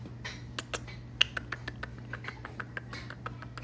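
Quick, irregular series of soft kissing smacks and clicks, a few each second, as a man and a baby spider monkey kiss face to face.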